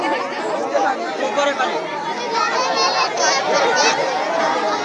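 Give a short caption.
Crowd chatter: many voices talking at once in a steady babble of overlapping speech.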